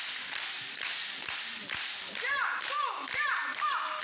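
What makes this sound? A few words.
audience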